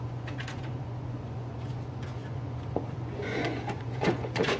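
Hard plastic hockey helmet shells being picked up and handled: a click about three seconds in, then scraping and a few sharp knocks of plastic against plastic, over a steady low hum.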